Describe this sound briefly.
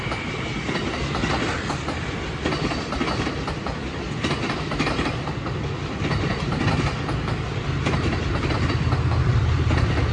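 Electric commuter train running slowly over the station tracks, a steady low rumble with its wheels clacking over rail joints and points.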